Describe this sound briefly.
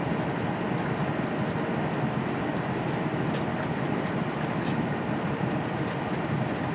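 Semi-truck cruising at highway speed, heard from inside the cab: a steady drone of the diesel engine mixed with tyre and road noise.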